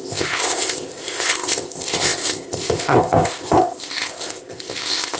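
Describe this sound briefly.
A bare hand kneading a raw burger mixture of ground meat and chopped vegetables in a bowl: irregular wet squishing strokes.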